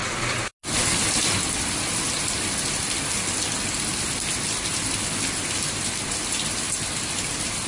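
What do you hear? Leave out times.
Heavy tropical rain falling, a steady hiss of water.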